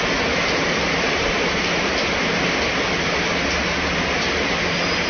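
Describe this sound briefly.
Heavy rain falling on a tent's fabric roof: a loud, dense, steady hiss with faint scattered drop ticks.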